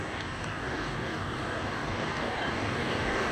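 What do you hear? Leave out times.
A passing vehicle.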